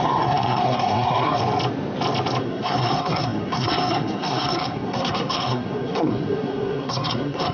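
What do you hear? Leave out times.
Tormach 8L CNC lathe's X-axis drive moving the cross slide in toward the chuck.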